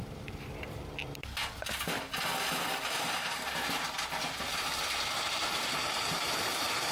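Colt dump trucks tipping loads of rock. At first the engine runs with a steady hum. About one and a half seconds in, rocks start clattering, then they pour out of the raised beds as a growing, rushing rattle that is loudest near the end.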